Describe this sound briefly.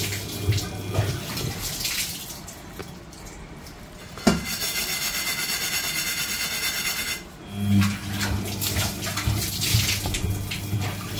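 Front-loading washing machine in its wash cycle: soapy water sloshing in the turning drum.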